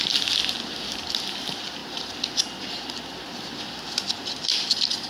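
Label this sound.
plastic packaging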